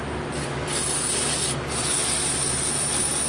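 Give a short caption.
Aerosol can of Wearever Gold brake parts cleaner spraying into a wiring connector.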